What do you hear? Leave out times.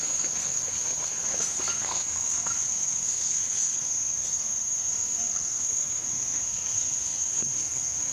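Steady, unbroken high-pitched drone of insects in the forest.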